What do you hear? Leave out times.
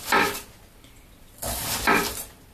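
Kitchen knife slicing a head of cabbage and striking a wooden cutting board.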